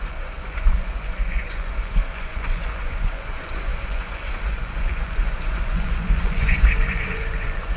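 River water rushing and splashing around a kayak running a choppy riffle, with a few sharper splashes from the paddle, and wind rumbling on the bow-mounted camera's microphone.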